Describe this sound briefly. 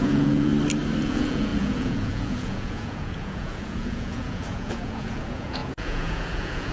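City road traffic: cars and taxis passing and running in the street.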